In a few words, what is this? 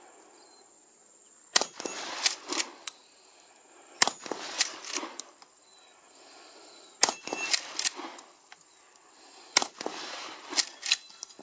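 shotgun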